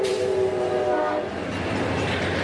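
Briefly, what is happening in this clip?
Model Amtrak locomotive's sound system blowing a chime horn in a grade-crossing pattern of long blasts with one short blast between.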